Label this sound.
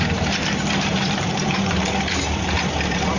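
fire pump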